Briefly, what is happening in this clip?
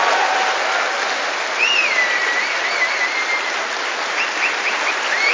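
Audience applauding after a talk ends.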